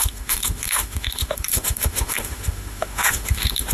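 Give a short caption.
Hedgehog chewing a quail egg: rapid, irregular crunchy clicks of its jaws, in runs broken by short pauses.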